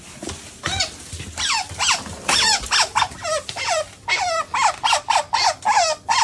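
Asian small-clawed otter calling in a rapid run of high-pitched squeaky chirps, each dropping in pitch, about three a second. The calls begin about half a second in.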